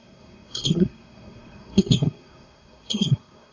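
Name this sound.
computer mouse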